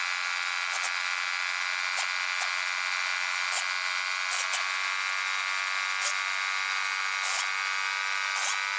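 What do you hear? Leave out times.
Air compressor running with a steady whining hum made of many tones.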